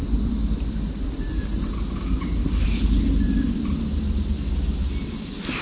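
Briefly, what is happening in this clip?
A steady, high-pitched chorus of summer insects shrilling without a break. Under it runs a low rumble, with a few short clicks.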